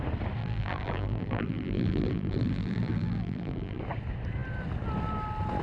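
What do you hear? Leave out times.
Wind buffeting the camera microphone and water rushing and splashing as an inflatable banana boat is towed at speed across the sea.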